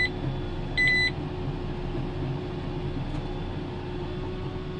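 John Deere 7730 tractor's six-cylinder diesel running steadily while pulling a round baler through the windrow, heard from the cab. A monitor beeps at the start and twice more about a second in.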